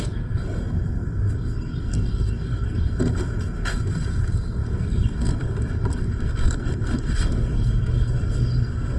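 Wire spade connectors being handled and pushed onto the terminals of a new run capacitor in an air conditioner's outdoor unit: a few scattered sharp clicks over a low steady rumble.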